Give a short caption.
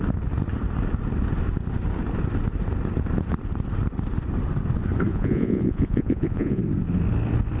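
Motorcycle engine running while the bike is ridden along the road, with a dense low rumble throughout.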